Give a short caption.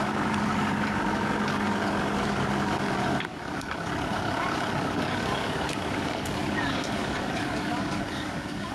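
Light truck engines idling steadily, with voices in the background.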